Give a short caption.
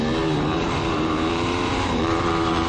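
Dirt bike engine revving up and down as it is ridden through soft sand.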